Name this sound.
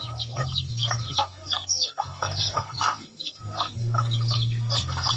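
chicken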